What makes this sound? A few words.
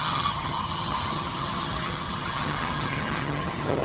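jet airliner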